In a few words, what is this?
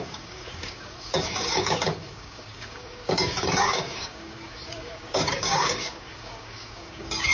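stirring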